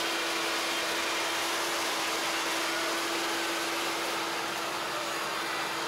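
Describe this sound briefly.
Iseki four-row combine harvester running as it cuts rice.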